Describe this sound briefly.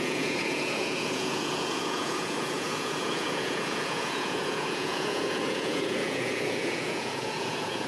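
Steady outdoor background noise.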